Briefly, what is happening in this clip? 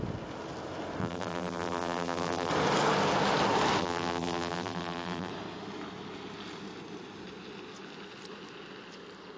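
An SUV driving past on a paved road.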